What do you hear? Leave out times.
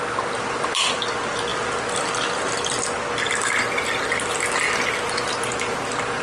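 Lemon iced tea poured over ice cubes in a stemmed glass, faint.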